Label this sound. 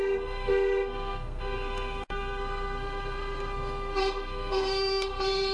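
car horn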